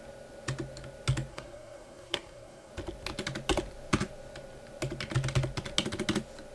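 Computer keyboard typing: irregular single keystrokes at first, then quicker runs of keys in the second half, over a faint steady hum.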